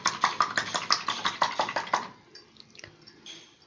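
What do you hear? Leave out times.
Steel coil whisk beating raw eggs in a glass bowl.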